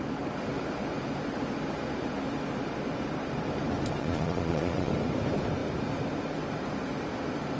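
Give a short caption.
Steady road noise inside a moving car's cabin.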